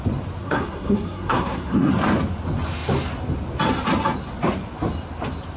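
A series of short knocks and scrapes, about half a dozen spread over a few seconds, with a brief hiss near the middle, over a steady low rumble.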